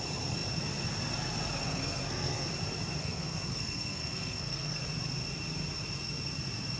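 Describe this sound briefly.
Steady background drone: a low hum with a continuous high-pitched whine over a wash of noise.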